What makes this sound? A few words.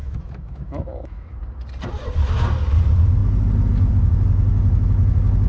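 car engine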